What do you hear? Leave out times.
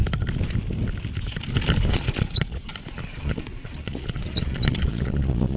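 Mountain bike ridden fast down a dirt trail: tyres running over dirt and roots, with frequent rattles and knocks from the chain and frame over bumps, over a steady rumble of wind on the microphone.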